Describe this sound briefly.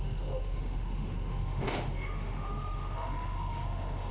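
MBTA commuter rail coach heard from inside while moving: a steady low rumble of wheels on rail, with a few sharp clunks.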